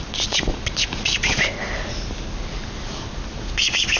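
A person whispering softly close to the microphone: a few short, hissy sounds in the first second and a half, then faint room tone, with more near the end.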